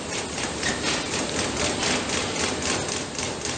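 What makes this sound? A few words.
punch press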